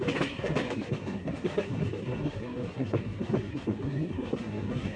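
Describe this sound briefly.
Express passenger train running at speed, heard from a coach window: a steady low rumble of wheels on rail, broken by irregular clicks and knocks over rail joints.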